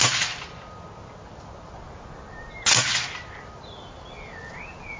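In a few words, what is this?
air rifle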